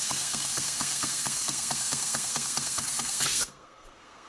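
Shop-built model steam engine running steadily: a continuous hiss with an even chuffing beat of about six a second. It cuts off suddenly about three and a half seconds in.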